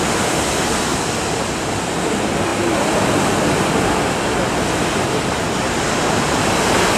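Steady rushing noise of sea and wind, even and unbroken, with no distinct events.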